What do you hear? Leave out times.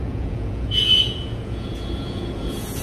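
Steady low electrical hum of a repair bench.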